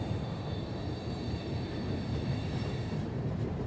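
Freight train cars, covered hoppers and boxcars, rolling past with a steady rumble of steel wheels on rail. High-pitched wheel squeal rides over it and dies away about three seconds in.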